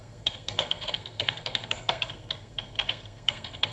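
Typing on a computer keyboard: quick, irregular runs of key clicks with brief pauses, over a low steady hum.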